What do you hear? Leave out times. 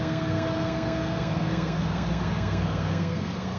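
Crane's diesel engine running steadily under load while hoisting a chiller, a low hum with a faint whine that comes and goes.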